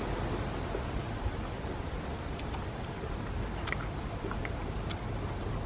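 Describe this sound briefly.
Steady outdoor hiss with scattered light clicks and taps as someone eats from a coconut-shell bowl with a wooden spoon.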